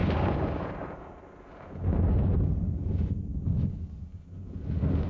Soundscapes > Nature
It didn't follow the prompt but I kept the sound.) • Audacity → View → Toolbars → Device Toolbar • select the Audio Host (Windows WASAPI) • choose the correct recording device (Loopback Option) For example, you might see: "Speakers (Realtek High Definition Audio) (loopback)" The sounds are carefully selected and remixed on WaveLab 11. The sound is semicorrupt because it misses the high frequencies at the beginning of each roar subsection. WaveLab 6 has a good harmonization tool for future edits.
dirt, earthshifting, shift, terrain, displacement, rocks, groundshift, tectonic, landslide, ground-shattering, avalanche, stone, upheaval, quake, descent, tumble, cascade, rupture, falling, stones, crumble, cascading, soil